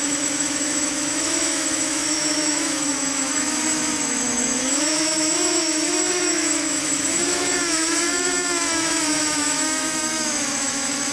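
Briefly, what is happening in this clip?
Electric motors and propellers of a small radio-controlled aircraft buzzing loudly, heard from its onboard camera, with a high steady whine above; the buzz rises and falls in pitch as the throttle changes.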